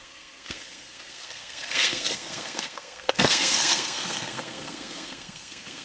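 Snowboard scraping and hissing across the snow as it carves past close by, loudest about three seconds in, with a sharp knock just before.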